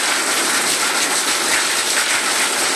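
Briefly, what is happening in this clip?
Rain falling steadily onto roofs and pavement, an even, loud hiss with no let-up.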